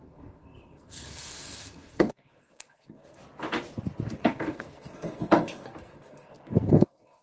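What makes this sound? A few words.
aerosol spray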